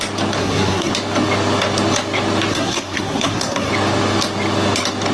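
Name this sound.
threading die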